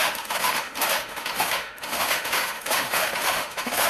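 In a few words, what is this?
earthquake rattling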